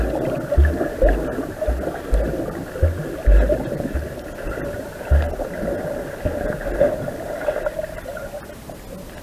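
Underwater river sound picked up by a camera held below the surface: a steady water hiss with irregular low, muffled thumps about twice a second, which thin out and fade over the last few seconds.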